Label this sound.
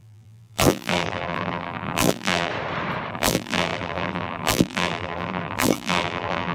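rifle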